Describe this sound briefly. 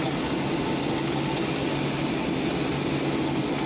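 Steady cabin noise of a Boeing 737-800 taxiing, heard from inside the cabin by the wing: its CFM56-7B engines run near idle thrust with an even drone and a low hum.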